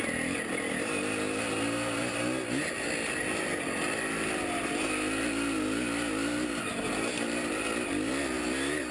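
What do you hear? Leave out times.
Onboard sound of a vintage Can-Am 370 two-stroke single-cylinder enduro motorcycle under way on a dirt trail. The engine revs rise and fall over and over as the rider works the throttle, with a few brief dips in level.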